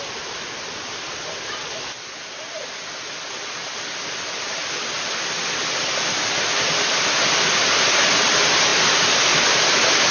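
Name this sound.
water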